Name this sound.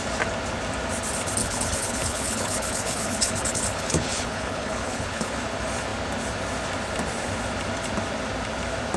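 pencil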